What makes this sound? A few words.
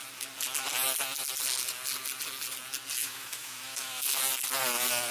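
insect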